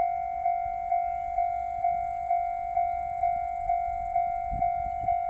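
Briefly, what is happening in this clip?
Japanese level-crossing alarm sounding its warning while the crossing is closed for an approaching train.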